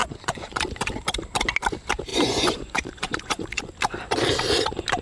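Close-up eating sounds of a person chewing cooked snails: quick wet smacks and clicks, several a second, with a few short noisy stretches between them.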